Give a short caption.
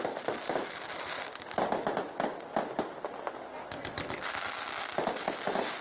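Fireworks display: aerial shells and rockets going off in three quick runs of sharp bangs and crackles, with a high hiss between the runs.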